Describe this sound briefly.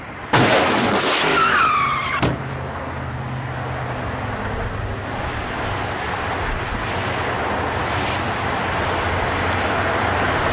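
A car crash.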